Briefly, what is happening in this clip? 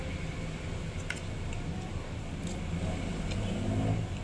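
A steady low rumble throughout, with a few light clicks of a metal fork against a plate as rice is eaten with the mouth closed.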